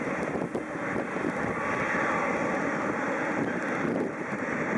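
Boeing 777-300ER's twin GE90 turbofan engines running at taxi power, a steady jet rumble as the airliner taxis past.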